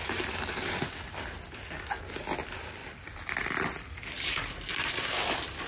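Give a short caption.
Plastic bubble wrap crinkling and rustling as it is handled and pulled open, in irregular bursts with scattered small crackles.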